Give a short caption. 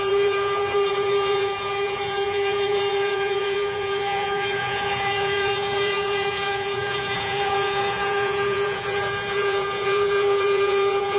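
Six-spindle CNC wood router carving wood: the spindles run with a loud, steady, unbroken whine, over a rough hiss from the bits cutting the wood.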